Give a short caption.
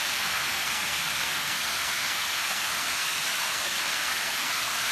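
Steady rush of water from a small creek cascading over bare rock ledges.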